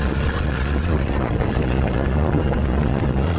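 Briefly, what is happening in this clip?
Motorcycle engine running at a steady pace while riding, with wind rushing over the microphone.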